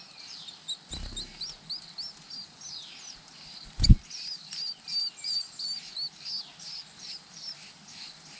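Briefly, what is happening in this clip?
Grey-breasted prinias giving quick, high chirping calls at the nest.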